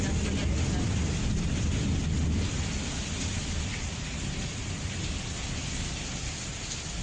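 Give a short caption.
Heavy autumn downpour hissing steadily.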